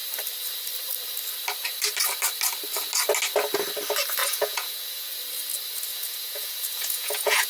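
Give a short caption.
Y-shaped vegetable peeler scraping raw potatoes in short, irregular strokes, with knocks of the potato and peeler on a wooden cutting board.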